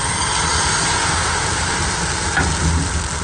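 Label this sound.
frying pan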